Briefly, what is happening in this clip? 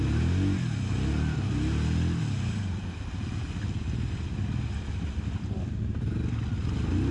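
Quad (ATV) engine revving hard again and again as it churns through deep mud.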